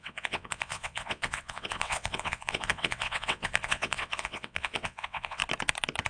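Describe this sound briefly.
Typing on a Thunderobot K104 full-size mechanical keyboard modded with lower case foam, a tape mod and tuned stabilizers, its switches unlubed: a fast, steady run of keystrokes, broken by a few short pauses. It sounds really nice.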